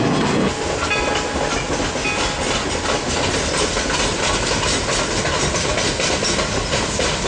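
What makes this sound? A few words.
steam train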